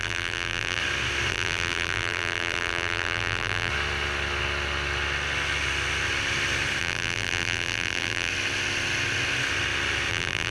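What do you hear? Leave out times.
Parajet V3 paramotor's two-stroke engine and propeller running steadily in flight.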